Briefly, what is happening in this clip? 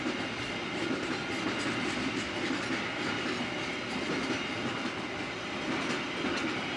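Container freight train's loaded flat wagons rolling past close by: a steady rumble with frequent clicks of the wheels over the rail joints.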